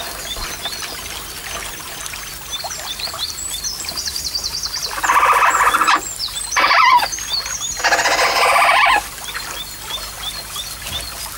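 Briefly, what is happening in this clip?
Newborn European otter cubs giving thin, high peeps.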